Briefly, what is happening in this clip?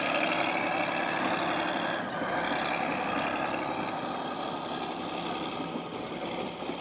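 Chetra crawler bulldozer's diesel engine running steadily under load.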